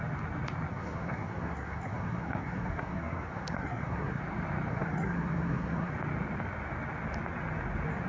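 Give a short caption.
Tecsun PL-660 shortwave receiver tuned to 27.105 MHz (CB channel 12) in AM, putting out steady band-limited static hiss through its speaker, with scattered faint clicks and crackles.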